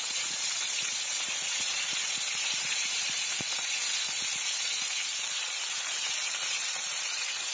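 Chopped green chillies hitting hot ghee with cumin seeds in a kadai, frying with a loud, steady sizzle that starts suddenly as they drop in.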